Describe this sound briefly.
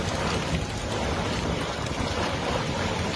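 Heavy thunderstorm rain, a steady rushing hiss with faint fine patter.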